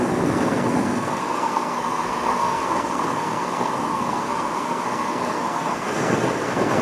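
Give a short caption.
Yamaha YZF600R Thundercat's inline-four engine holding a steady highway cruise under a constant rush of wind.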